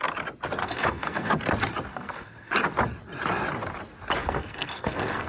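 Footsteps over loose rock slabs: irregular crunches and clinks as the flat stones shift and knock together underfoot.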